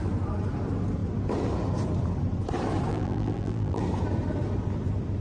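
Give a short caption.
A tennis rally on a hard indoor court.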